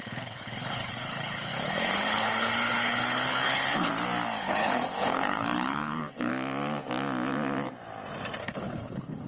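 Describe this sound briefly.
Dirt bike engine revving hard and accelerating, its pitch climbing and dropping again and again.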